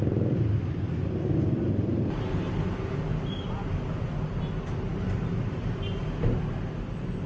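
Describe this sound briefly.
Steady street traffic rumble with indistinct voices in the background.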